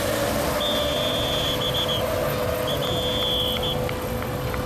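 Electric RC race boats running at speed on the water: a steady motor whine over a hiss of spray. Two high beeps, each about a second long, sound in the first few seconds.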